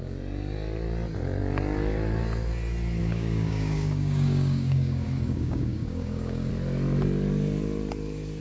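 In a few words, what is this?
vehicle engine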